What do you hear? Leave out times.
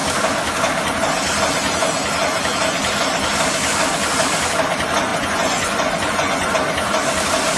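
Welded wire mesh roll machine running: a steady, dense mechanical clatter and hiss over a constant hum.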